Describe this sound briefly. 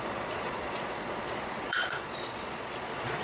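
A spoon clinking and scraping against glass, a handful of separate sharp clinks spread out, as cocoa powder is scraped from a small glass bowl into a food processor jar.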